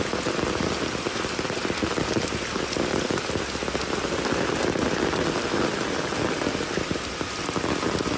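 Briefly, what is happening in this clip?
Heavy rain pouring down on a dirt road and roadside plants: a dense, steady patter of countless drops.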